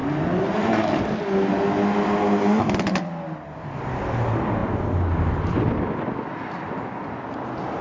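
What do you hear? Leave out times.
Performance cars pulling away one after another, among them a Nissan 370Z Nismo and a Mercedes-AMG C63 convertible, engines revving hard up through the gears.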